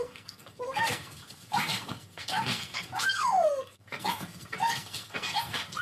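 Excited border collie whining and yipping during trick training: three long falling whines, each about half a second, and shorter yips in between, with sharp clicks and taps throughout.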